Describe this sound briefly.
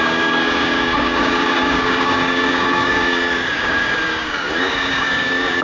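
Motorcycle engine running at a steady cruise over wind rush.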